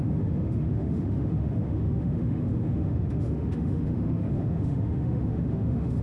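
Steady jet engine and airflow noise heard inside an airliner cabin during the climb after takeoff, a deep even rumble with no change in level.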